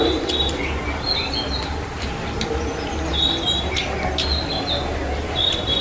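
Small birds chirping in short, high calls that repeat every half second or so, with a few sharp clicks from hand-eating and chewing.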